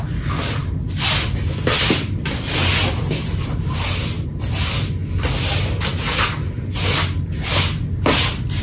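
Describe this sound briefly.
Broom sweeping dog hair off the floor.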